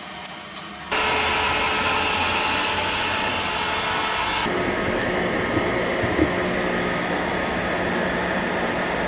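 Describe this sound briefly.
A heat gun blowing steadily, heating foil-wrapped wood to steam it for bending.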